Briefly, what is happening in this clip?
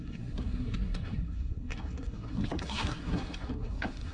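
Wind rumbling on the microphone and choppy water slapping against the wooden hull of a small fishing boat, with frequent short knocks and splashes.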